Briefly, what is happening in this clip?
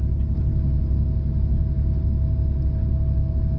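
Cabin noise of a DB Class 612 diesel multiple unit under way: a steady low drone from its MTU diesel engine and the running gear, with a constant thin whine above it.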